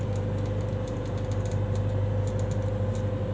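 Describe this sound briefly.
Fluorescent tube light fitting being switched on.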